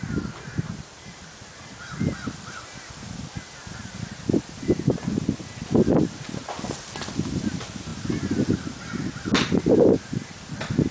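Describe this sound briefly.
Golf club striking balls: three sharp clicks of clubface on ball.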